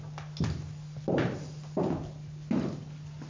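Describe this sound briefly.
Footsteps on a wooden floor.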